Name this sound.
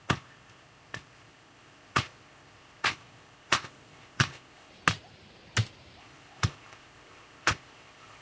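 blade chopping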